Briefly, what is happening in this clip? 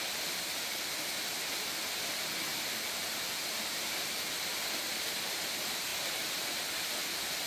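Narrow waterfall pouring down a rock face and splashing onto stones: a steady, unbroken hiss of falling water.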